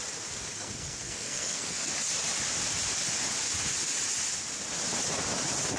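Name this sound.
sailboat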